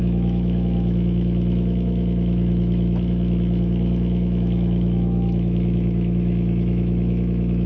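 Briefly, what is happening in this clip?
Modified old Japanese sedan with a loud aftermarket exhaust, idling steadily.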